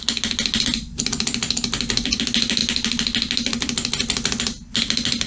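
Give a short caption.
Spacebar of a Cooler Master MasterKeys Pro S mechanical keyboard pressed over and over in quick succession.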